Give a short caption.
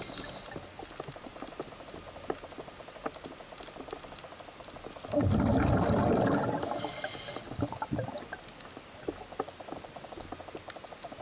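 A scuba diver breathing through a regulator underwater.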